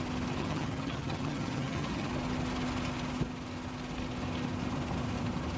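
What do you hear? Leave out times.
RUBBLE MASTER RM 100GO! mobile impact crusher with its screen running, crushing asphalt: a steady machine hum under a continuous clatter of broken material.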